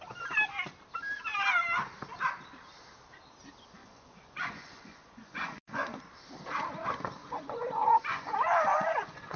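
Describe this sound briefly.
A jagdterrier and a fox fighting inside a wooden artificial fox earth.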